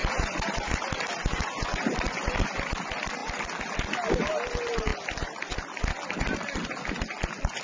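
Players' voices shouting and cheering across an open pitch, with one loud rising-and-falling whoop about four seconds in, over constant wind buffeting the camera's microphone.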